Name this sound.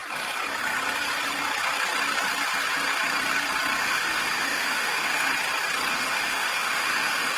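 milling machine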